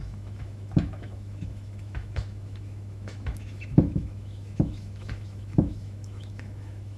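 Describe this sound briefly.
Cotton swab with rubbing alcohol scrubbing the carbon track of a Vitamix blender's speed-control potentiometer board, cleaning off dirt that causes a bad contact. The sound is faint rubbing.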